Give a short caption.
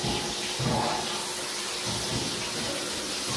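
Food sizzling in a frying pan on a gas stove as it is stirred with a spatula: a steady hiss, with a few faint knocks of the spatula against the pan.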